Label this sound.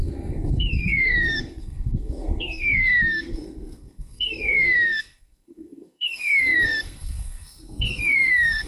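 footsteps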